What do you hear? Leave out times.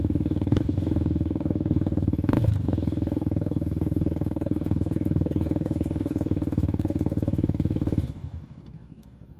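Motorcycle engine running steadily.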